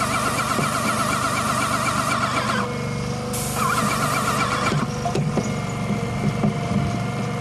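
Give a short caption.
Graco ES 500 battery-powered airless paint sprayer spraying traffic paint from the gun with a loud steady hiss over the running pump.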